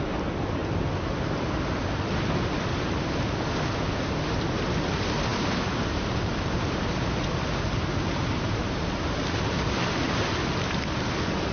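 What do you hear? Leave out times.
Flowing river water rushing steadily, swelling briefly a few times.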